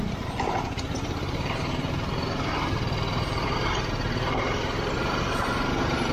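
Motorcycle engine running steadily as the bike rides over a rough dirt track, with a low pulsing from the engine under steady road and wind noise.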